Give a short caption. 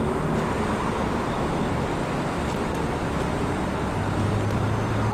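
R211A subway train moving slowly through a rail yard: a steady rumble with faint wheel squeals that rise and fall in pitch now and then.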